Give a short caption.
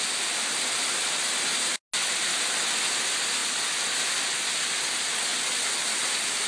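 Man-made garden waterfall pouring steadily: a loud, even hiss of falling and splashing water, heard close up from behind the water curtain.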